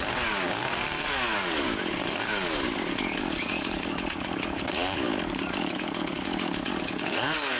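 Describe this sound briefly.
Chainsaw engine running and revving, its pitch rising and falling over and over.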